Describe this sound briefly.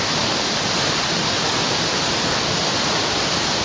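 Waterfall pouring into a rock pool: a steady rush of falling water.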